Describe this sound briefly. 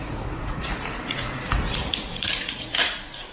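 A new smartphone in its plastic wrapping being handled: irregular small clicks, taps and crinkles of plastic against fingers and the phone.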